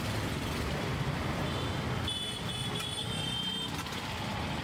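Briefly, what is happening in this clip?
Steady low rumble of road traffic.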